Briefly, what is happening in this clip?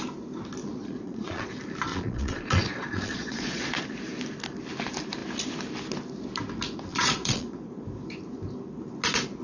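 Paper pages of a notebook being handled and turned.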